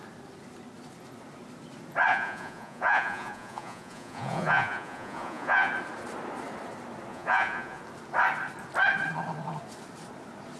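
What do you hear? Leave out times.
Dogs barking during rough play-wrestling.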